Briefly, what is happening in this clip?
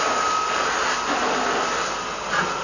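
Steady mechanical drone with a thin high whine that slowly rises in pitch, typical of a fire engine's pump driving a hose onto a burning truck, with water spray hissing.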